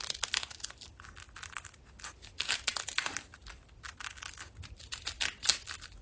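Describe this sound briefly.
A Senegal parrot crunching a prawn cracker in its beak: an irregular run of crisp crackles and snaps.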